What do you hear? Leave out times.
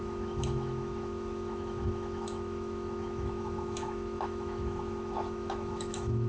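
Scattered light clicks of a computer mouse and keyboard, a dozen or so at uneven intervals, over a steady electrical hum.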